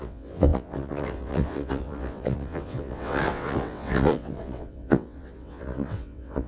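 Cardboard shipping box being opened by hand: scattered knocks and taps of the box, with a longer rasp of cardboard as the flaps are pulled open about three seconds in.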